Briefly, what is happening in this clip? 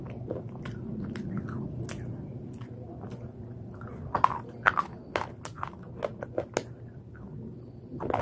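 Slate pencils being bitten and chewed close to the microphone: a run of sharp, brittle crunches and snaps.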